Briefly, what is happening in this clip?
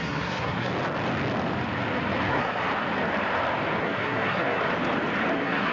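Jet fighter in flight, its engine noise a steady, dense rush with no break or sudden change.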